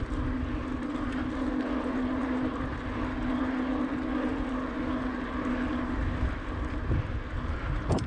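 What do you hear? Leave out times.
Bicycle riding along a tarmac path: tyre rumble and wind on the microphone.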